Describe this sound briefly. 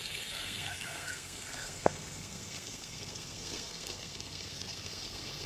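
Pork ribs and duck eggs sizzling in a metal wok.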